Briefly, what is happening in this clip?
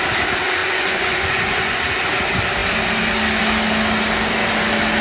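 Powered wood saw machinery running steadily, a loud whirring noise with a motor hum, broken by a couple of short knocks.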